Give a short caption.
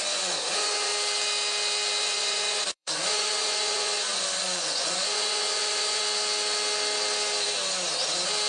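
Steel sheet clattering and scraping as it is handled and cut on a manual lever shear.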